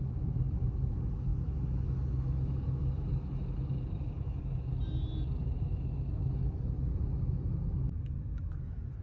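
Steady low rumble of a car being driven, heard from inside the cabin: engine and road noise, with a few faint clicks near the end.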